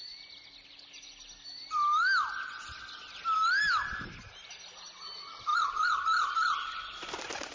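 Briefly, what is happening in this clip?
Birds calling.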